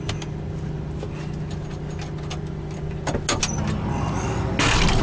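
John Deere combine running steadily, heard from inside the cab, with a few light clicks and a sharp click about three and a half seconds in. Near the end the cab door opens and a loud rush of engine and outside noise comes in.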